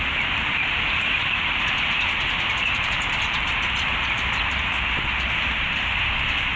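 Steady outdoor background noise: an even hiss with a faint low rumble underneath and no single sound standing out.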